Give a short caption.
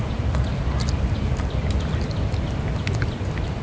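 Outdoor background noise: a steady low rumble with a few faint, scattered clicks.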